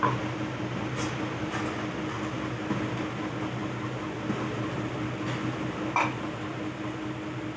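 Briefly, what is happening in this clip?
Wooden rolling pin rolling out paratha dough on a stone board, with a few sharp knocks and clicks.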